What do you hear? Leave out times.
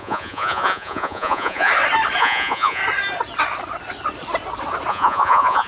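A flock of Aseel chickens clucking as they feed together at a wire feeder, with many quick sharp taps of beaks pecking at the feed.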